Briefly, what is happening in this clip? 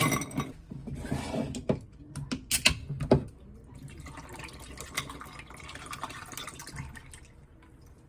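Ice cubes clattering into a glass, with a few more clinks.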